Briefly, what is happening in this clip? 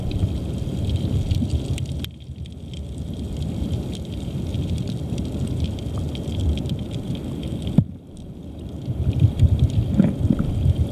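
Muffled low rumble and crackle of river current heard through an underwater camera housing on a cobble riverbed.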